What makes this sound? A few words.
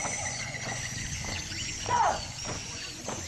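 marching squad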